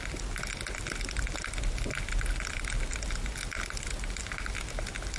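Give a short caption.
Underwater ambience heard through a submerged camera: scattered sharp clicks and crackles over a low rumble.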